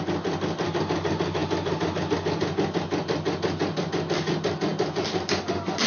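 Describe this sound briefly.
CNY E900 computerised embroidery machine stitching a design, its needle running in a fast, even rhythm.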